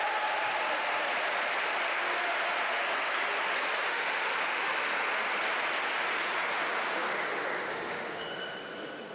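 Audience applauding in a sports hall, a steady clapping that dies away near the end.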